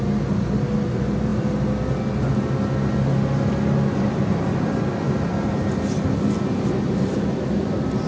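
Cabin sound of a BKM 32102 trolleybus under way. The electric traction drive whines in a thin tone that rises slowly as the vehicle gathers speed, over a steady rumble of tyres and body.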